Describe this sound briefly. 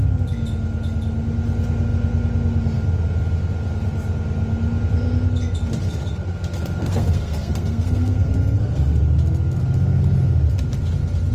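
Alexander Dennis Enviro400MMC double-decker bus heard from inside: its engine runs low and steady.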